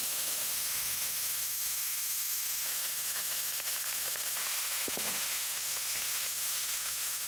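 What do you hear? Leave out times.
Small morola fish (mola carplets) coated in salt and turmeric sizzling steadily as they fry in hot mustard oil in a wok.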